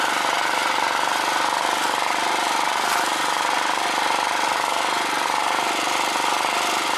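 Diesel walk-behind tractor engine running steadily under way, with a fast, even firing rhythm.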